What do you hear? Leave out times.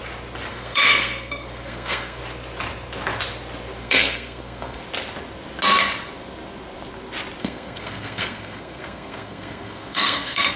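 Kitchen utensil sounds: separate clinks and knocks of a knife against a small ceramic bowl and a wooden cutting board.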